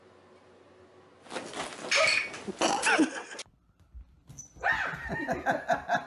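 Pet animal calls in two bursts, the second a quick run of short repeated calls.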